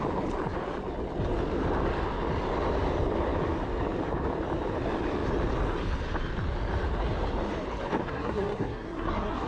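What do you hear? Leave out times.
A Onewheel board riding fast along a dirt trail: a steady, rough rolling rumble from the tire on the trail surface, mixed with wind on the microphone.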